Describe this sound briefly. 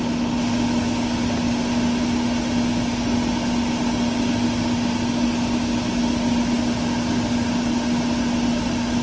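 Husky Altanium Delta 2 hot runner controller mainframe powering up: its cooling fan spins up.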